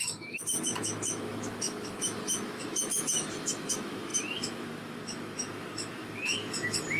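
Downy woodpeckers calling: a stream of short, high chirps, several a second, with a quick run of shorter, lower calls near the end. It is a fledgling begging to be fed by its father.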